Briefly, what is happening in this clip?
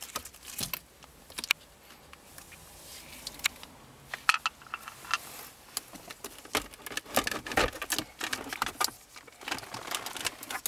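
Hard plastic interior trim being handled and fitted: irregular sharp clicks, knocks and rattles as the center console storage pocket is worked into its mounting clips.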